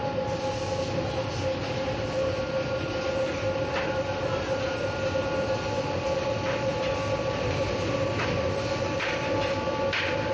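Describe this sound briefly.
Z 5300 electric multiple unit running, heard from inside the car: a strong steady motor and gear whine that slowly rises in pitch as the train gathers speed, over wheel-on-rail rumble.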